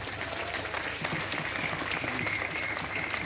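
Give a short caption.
Crowd applauding.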